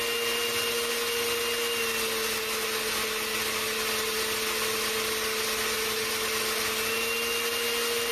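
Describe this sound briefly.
Countertop blender running steadily, puréeing boiled broccoli into a thicker, finer soup.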